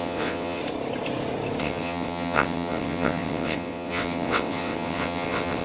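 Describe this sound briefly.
Scattered light metal clicks and clinks of a spanner and drill press parts being handled and fitted during assembly, over a steady background hum.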